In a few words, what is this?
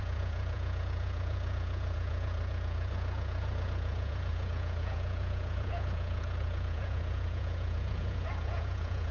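tractor engine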